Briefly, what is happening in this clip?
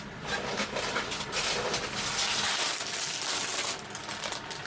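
Plastic food packaging crinkling and rustling as groceries are handled and set down on a counter, with sharp clicks and knocks of plastic trays.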